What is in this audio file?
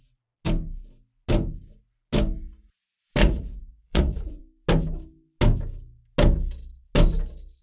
Sound effects > Other
Banging against window (Roomy)
Sounds of banging against a window. We're seeking contributors!
banging, hitting, nsfw, pounding, sex, window